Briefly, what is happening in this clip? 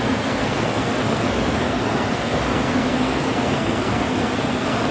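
Steady rain falling: a continuous, even hiss with no separate drops or thunder standing out.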